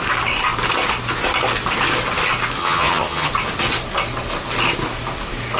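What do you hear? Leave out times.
Cats playing with a toy: irregular scratches, taps and scuffles of paws and the toy in quick clusters.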